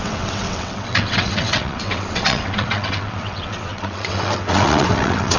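A pickup truck's engine idling with a steady low hum, under a few sharp metal clanks and a short scraping rush about four and a half seconds in as a fibreglass sea kayak is slid onto a hitch-mounted carrier bar.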